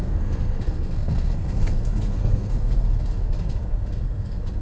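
Steady low rumble of a car's road and engine noise, heard from inside the moving cabin, with a few light clicks over it.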